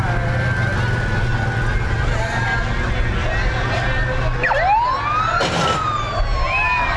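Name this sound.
siren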